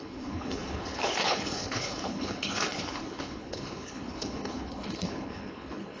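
Light handling of a sheet of paper and a pen: a few soft rustles and taps, the sharpest about one and a half seconds in, over a quiet room.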